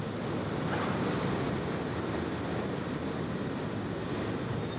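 Steady, even hum of downtown street traffic, with no distinct events standing out.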